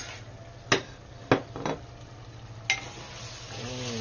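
Sharp clinks of a metal ladle against a clay pot, about five in the first three seconds. Then the chicken in its thick red-wine sauce starts sizzling as it is stirred, the braising liquid nearly boiled dry.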